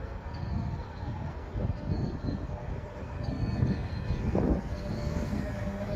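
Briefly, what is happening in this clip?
Wind buffeting the microphone in uneven gusts.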